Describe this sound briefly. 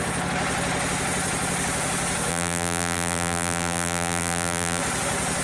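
Large band sawmill running, its blade cutting lengthwise through a giant teak log with a steady machine drone.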